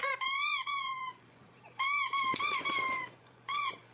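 Dog's squeaky toy squeaking repeatedly: a long wavering squeak about half a second in, a run of squeaks around two to three seconds, and a short one near the end.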